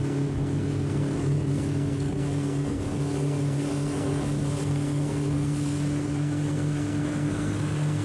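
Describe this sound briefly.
Motorboat engine under way.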